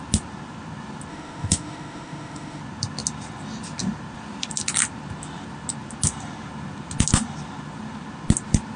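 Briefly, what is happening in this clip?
Small plastic LEGO-compatible bricks being handled and pressed together.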